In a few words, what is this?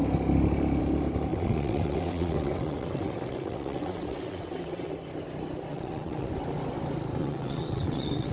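motorcycle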